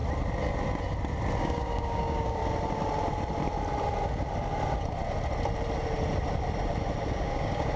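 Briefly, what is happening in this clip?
A vehicle driving along a road: a steady low rumble of engine and road noise.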